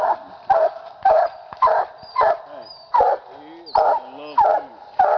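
Young coonhound barking steadily at the base of a tree, about one bark every half second and more, the treeing bark that signals game up the tree.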